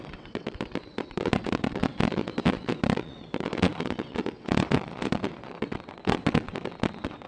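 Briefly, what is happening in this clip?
Fireworks display.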